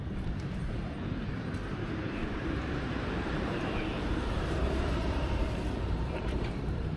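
City street traffic: a passing vehicle's engine and tyre noise rises to its loudest about four and a half seconds in and then eases off, with people's voices in the background.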